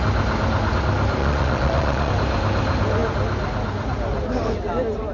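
Steady low engine rumble heard from inside a moving bus cabin, with faint voices of other passengers now and then.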